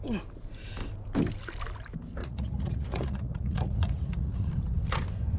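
Water splashing and knocking against a fishing kayak's hull as a large fish is handled alongside, with several sharp knocks and a steady low rumble underneath.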